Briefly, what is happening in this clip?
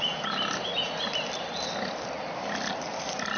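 Pigs grunting in short repeated grunts over a steady background hiss, with strings of high, quickly repeated chirps at times.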